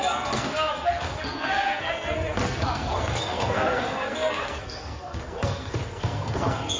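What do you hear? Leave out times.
Floorball play in a sports hall: repeated sharp clacks of sticks and the plastic ball on the court, mixed with players' shouts.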